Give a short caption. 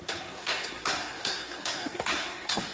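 Hands patting tortilla dough flat between the palms.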